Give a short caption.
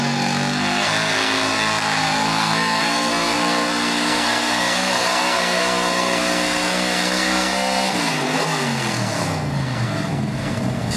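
Modified Chevrolet square-body 4x4 pickup's engine running hard at high revs under full load while pulling a weight-transfer sled.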